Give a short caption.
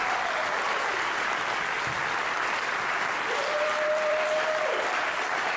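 Audience applauding in a concert hall.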